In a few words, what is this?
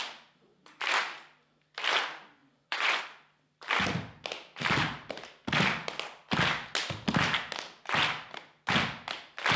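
clapping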